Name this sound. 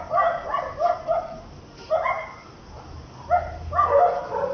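dog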